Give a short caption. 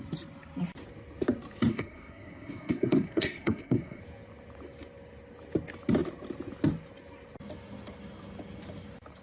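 Screws being driven with a hand screwdriver into a particleboard speaker cabinet while metal plates and parts are fitted: scraping and scratching broken by irregular sharp clicks and small knocks.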